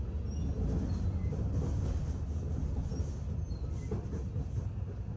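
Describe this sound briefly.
Interior ride noise of a Fukui Railway F1000 low-floor tram running on street track: a steady rumble of wheels and running gear.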